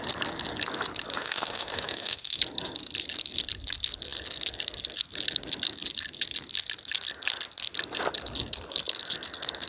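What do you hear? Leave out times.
Bracelets of beads and dangling pieces rattling and clicking on the wrists of hands that are massaging a person's neck: a dense, continuous patter of fine clicks.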